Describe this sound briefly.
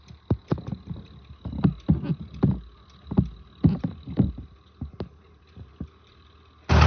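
A George White & Sons steam traction engine running while standing still.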